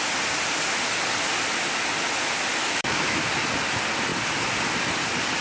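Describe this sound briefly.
Heavy rain pouring down steadily, a loud even hiss.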